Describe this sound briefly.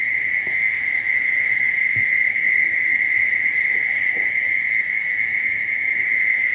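Steady, unbroken high-pitched trilling of night insects.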